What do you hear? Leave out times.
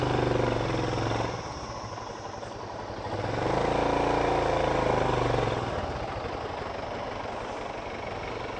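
Royal Enfield Himalayan's 411 cc single-cylinder engine pulling under load on a rocky off-road track.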